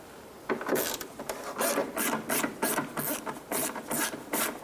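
A ratchet driving a T25 Torx bit on an extension clicks in quick, short strokes, about three a second, as it backs out a tail light mounting screw. The clicking starts under a second in.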